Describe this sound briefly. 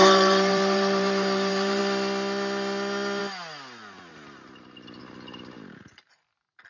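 Husqvarna 240 two-stroke chainsaw running after a fuel-system and carburettor rebuild.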